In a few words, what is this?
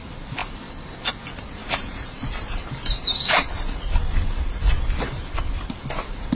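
bird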